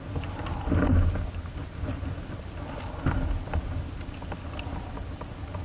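Muffled knocks and rubbing from a high-altitude balloon payload box as it swings and turns, picked up by its onboard camera, with a low rumble underneath. One louder thump comes about a second in and a couple of smaller knocks a few seconds later.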